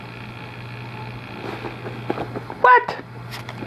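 A steady low hum, then nearly three seconds in one short, high-pitched vocal squeal from a baby taking her first taste of spoon-fed puree.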